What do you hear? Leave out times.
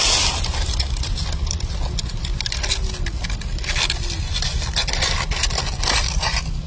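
Dry leaves and grass rustling and crackling in irregular bursts, over a steady low wind rumble on the microphone.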